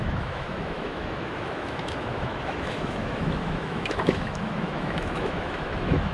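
Steady rush of a mountain river's rapids, with a few brief clicks and knocks about two, four and six seconds in.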